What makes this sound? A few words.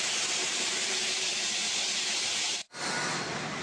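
machinery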